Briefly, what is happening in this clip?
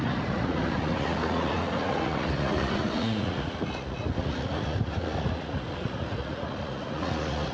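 Road traffic heard from inside an open-sided auto-rickshaw: a steady mix of engine running, tyre and wind noise, with motorcycles, cars and trucks close by.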